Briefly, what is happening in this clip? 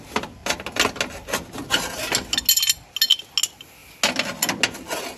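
Metal clicking and clattering of hand tools and small metal parts while a Fiat 480 tractor's dashboard is taken apart.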